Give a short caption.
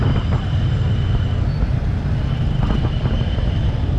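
Many motorbikes and scooters idling together in stopped traffic, a steady low engine rumble.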